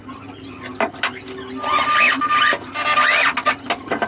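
Corded electric drill run in two short bursts into wood through a steel angle bracket, its motor whine rising as it spins up each time, after a couple of sharp clicks of handling.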